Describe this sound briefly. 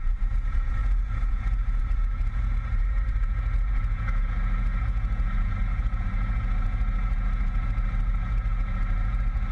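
Honda VFR800 V-Tec's V4 engine running at low speed, heard from a camera on the bike, as a steady low rumble.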